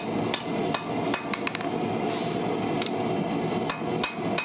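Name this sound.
hammer on anvil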